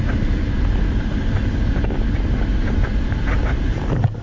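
Jeep SUV driving on the road, heard from inside the cabin: a steady low rumble of engine and tyres with wind noise on the microphone.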